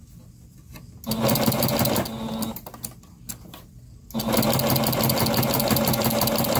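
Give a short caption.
Singer electric sewing machine running a straight stitch through layered terry cloth and cotton, a fast, even stitching hum that runs in spurts.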